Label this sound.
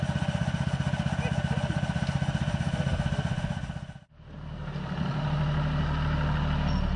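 engine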